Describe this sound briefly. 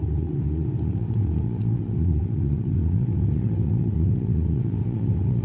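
High-speed passenger ferry's diesel engines running with a steady low drone: a deep hum over a pulsing low throb.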